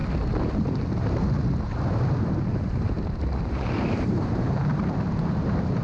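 Wind blowing across a helmet camera's microphone during parachute canopy flight: a loud, steady, rumbling rush.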